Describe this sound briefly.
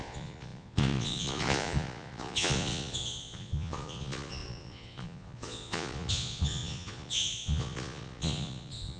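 A squash rally: the ball cracks off rackets and the court walls in an irregular run of sharp, echoing hits, with short squeaks of court shoes on the wooden floor.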